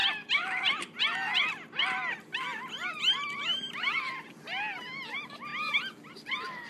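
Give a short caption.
A litter of one-week-old Yorkshire terrier puppies squeaking and whimpering.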